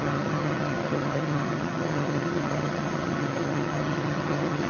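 Struers metallographic grinding machine running, its turntable spinning while a metal sample is held against the wet abrasive paper: a steady motor hum with a grinding hiss that fades about four seconds in.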